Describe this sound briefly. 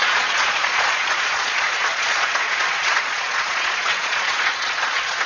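Studio audience applauding, breaking out all at once and going on steadily.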